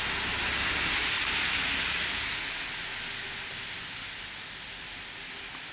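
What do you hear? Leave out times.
Traffic passing on the bridge deck overhead.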